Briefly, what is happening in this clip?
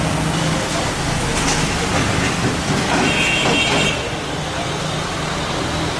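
Steady rumble and hiss of bakery background noise with a low hum.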